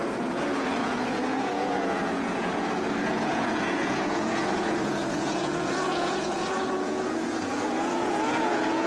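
Several Lightning Sprints sprint car engines running hard together as the pack laps the dirt oval, their pitches overlapping and wavering up and down as drivers lift and get back on the throttle through the turns.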